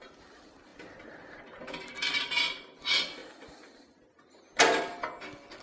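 Steel bandsaw blade scraping and clinking against the metal table, fence and wheels of a Delta 14-inch bandsaw as it is worked into place by hand, with a sharp metallic clack near the end.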